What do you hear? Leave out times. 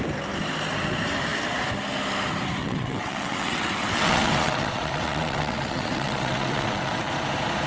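John Deere 5100M's turbocharged four-cylinder diesel running as the tractor drives.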